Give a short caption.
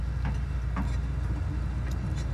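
Hitachi excavator's diesel engine running steadily under load while the bucket and thumb drag dirt and branches across the ground.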